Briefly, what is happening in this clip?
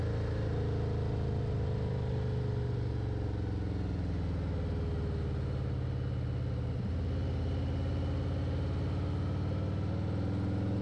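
A motor vehicle's engine running while under way.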